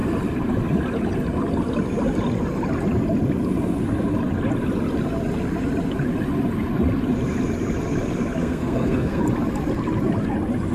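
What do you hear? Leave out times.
Muffled underwater sound in a bathtub, as heard with the ears under the water: a steady low rumble with no distinct events.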